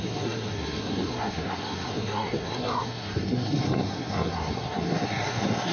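Covered hopper cars of a freight train rolling away over a street level crossing: a steady rumble and clatter of wheels on rail. About three and a half seconds in comes a brief louder knock, as a car starts across the tracks behind the train.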